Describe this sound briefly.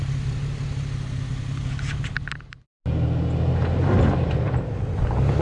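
Toyota FJ Cruiser's 4.0-litre V6 running at low revs as it crawls over rocks, with tyres grinding on gravel.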